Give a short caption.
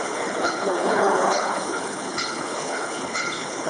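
Played-back bird calls from an airport light-and-sound installation.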